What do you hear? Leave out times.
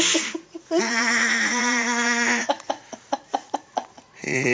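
An adult's playful vocal noises: two short, falling 'Ha!' bursts.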